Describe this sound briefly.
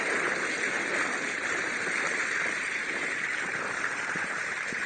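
Bow wave of a Canoa do Tejo sailing boat under way, water rushing and splashing steadily along the hull close to the microphone.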